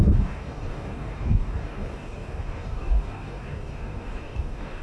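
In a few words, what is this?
alarm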